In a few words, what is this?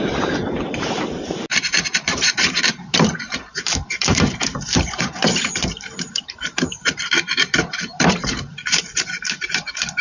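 fish scaler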